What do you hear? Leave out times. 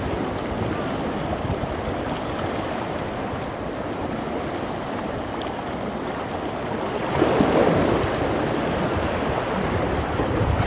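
Small waves washing against the rocky shore.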